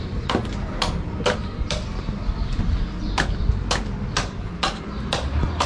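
Machete chopping a green coconut's husk: a series of sharp chops about two a second, pausing for about a second and a half in the middle, as the coconut is trimmed open for drinking.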